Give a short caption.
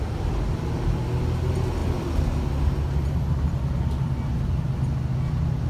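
Gillig BRT transit bus under way, heard from inside the passenger cabin.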